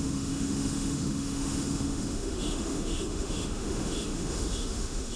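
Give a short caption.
TVS Apache RR 310 single-cylinder motorcycle riding at highway speed, with heavy wind rush over the helmet microphone and a steady engine tone.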